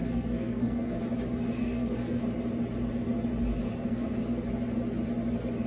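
Steady low hum with a faint hiss under it: the background noise of a running motor or appliance in the room, with no change throughout.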